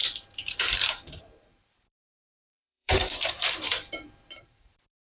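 Quick small taps and crinkles of potato slices being set down one by one on a parchment-lined metal baking tray, in two short bursts with a silent gap between.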